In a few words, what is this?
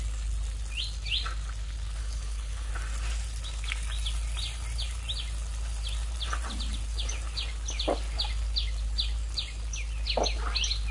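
bird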